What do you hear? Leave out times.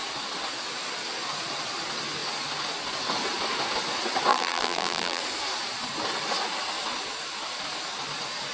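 Pressure-washer lance jet spraying with a steady hiss.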